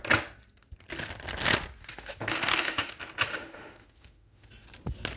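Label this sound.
playing cards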